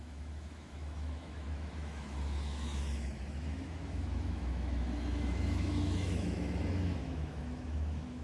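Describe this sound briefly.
A coach bus drives past.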